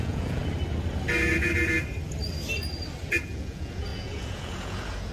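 Street traffic rumble with a vehicle horn honking once, for under a second, about a second in, and a short sharp click a couple of seconds later.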